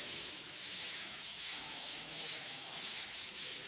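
Board duster wiping a chalkboard, rubbing back and forth in repeated strokes to erase chalk writing.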